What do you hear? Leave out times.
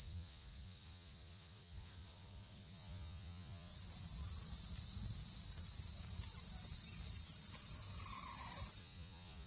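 Steady, high-pitched chorus of insects buzzing without a break.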